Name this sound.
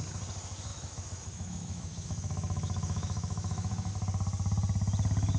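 lion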